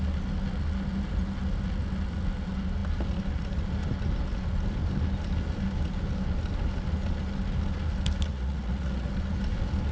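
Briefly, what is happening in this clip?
Steady wind noise on the microphone of a bicycle-mounted GoPro moving along a paved trail, a constant deep rush mixed with tyres rolling on asphalt.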